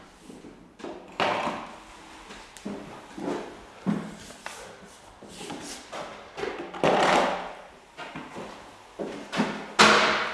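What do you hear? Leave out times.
Large speed skim blade on a roller pole drawn across a wet plaster skim coat on a ceiling, flattening it.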